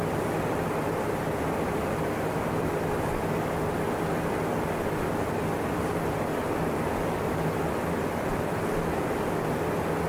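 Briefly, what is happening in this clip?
Steady, unchanging low rumbling noise with a faint hum running through it, a constant background drone with no words heard above it.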